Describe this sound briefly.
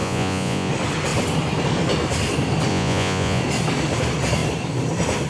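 Container freight train hauled by an electric locomotive passing at speed over a level crossing.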